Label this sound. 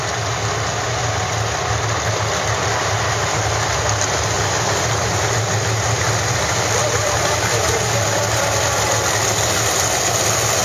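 sprint car engines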